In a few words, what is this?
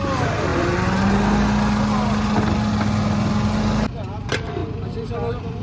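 blender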